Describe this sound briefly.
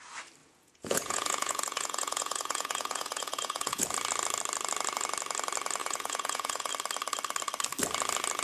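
Upshur model hit-and-miss engine starting with a few separate knocks.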